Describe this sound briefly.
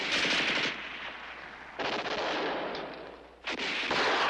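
Battle gunfire.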